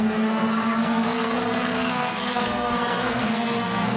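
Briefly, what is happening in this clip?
Mini stock race cars' four-cylinder engines running hard at racing speed, several at once. Their steady drone drifts up and down in pitch as the cars pass and lift for the turns.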